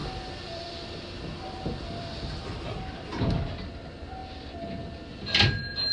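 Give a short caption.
Hankyu 7000 series train's sliding doors closing before departure: a two-note signal repeats.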